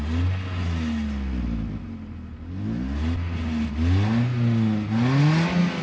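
Mitsubishi Pajero iO's petrol engine revved by pumping the accelerator pedal: the revs rise and fall several times, going highest near the end.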